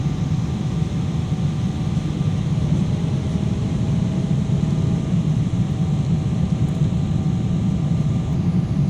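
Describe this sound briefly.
Steady cabin drone inside a Boeing 777 airliner in flight: engine and airflow noise with a heavy low hum and a faint steady whine.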